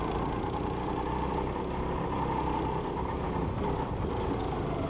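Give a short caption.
Go-kart's small engine heard up close from on board, its pitch rising and falling again and again as the kart accelerates out of corners and backs off into them, with a few sharp knocks along the way.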